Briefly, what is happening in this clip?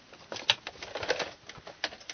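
Wooden canvas stretcher frames being handled and stacked: a string of short, sharp knocks, clacks and scrapes.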